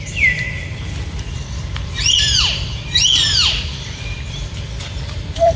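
Two loud, high-pitched animal calls about a second apart, each arching up and then dropping in pitch, after a fainter downward whistle, over a steady low background rumble.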